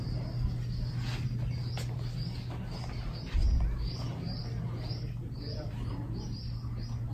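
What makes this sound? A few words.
bird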